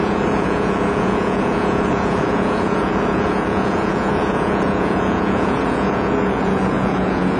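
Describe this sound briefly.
Boat engine running steadily, a constant hum with several steady tones.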